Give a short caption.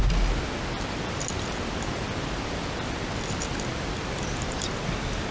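Small clicks and knocks of handling as a largemouth bass is worked off a square-bill crankbait's treble hooks.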